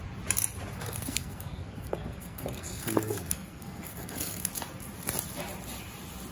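Scattered light clicks and crinkling rustles of a keyboard's cardboard box being handled while its plastic shrink wrap is cut and opened.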